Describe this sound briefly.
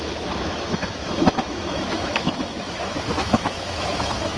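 Running noise of a narrow-gauge train, sped up fourfold: a steady rushing with many quick clicks.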